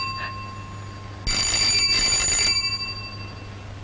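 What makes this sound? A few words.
telephone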